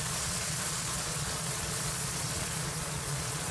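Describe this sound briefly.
Sliced onions, dried chillies and curry leaves sizzling in hot oil in a wok while being stirred with a wooden spatula, over a steady low machine hum.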